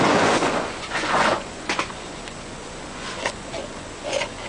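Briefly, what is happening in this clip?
Handling noise from a handheld camera moving over a TV's circuit board.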